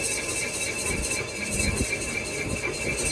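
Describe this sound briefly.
Engine lathe turning a cast pulley blank, the tool cutting across the spinning face, with a steady motor-and-gearing rumble under a constant high-pitched whine.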